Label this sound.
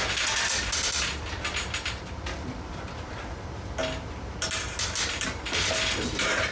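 metal hardware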